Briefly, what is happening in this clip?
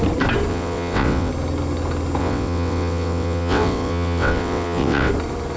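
Hydraulic forging press humming steadily as a red-hot Damascus billet is squeezed corner-on between V-dies, with irregular sharp clicks and taps of the hot steel and its scale against the dies as the billet is turned.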